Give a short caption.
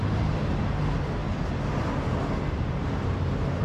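Freight train of autorack cars rolling slowly past: a steady, loud rumble of steel wheels on the rails.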